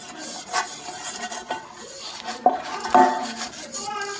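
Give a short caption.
The nonstick pan of a T-fal ActiFry being handled and turned over. It knocks and clanks with brief ringing.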